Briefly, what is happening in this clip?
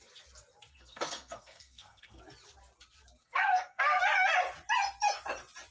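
A dog yelping and whining.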